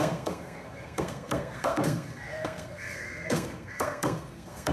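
A heavy fish knife chopping through skipjack tuna on a cutting board, striking again and again at about two chops a second.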